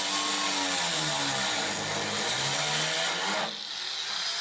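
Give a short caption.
Power tool cutting into the lawn mower's metal and throwing sparks.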